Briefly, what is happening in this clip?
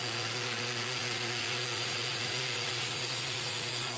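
Bissell Helix Turbo vacuum running with a steady motor hum and a thin high whine, its crevice tool sucking up a crunchy, gritty mess. Irregular crackles and clicks come through as bits are pulled up the hose.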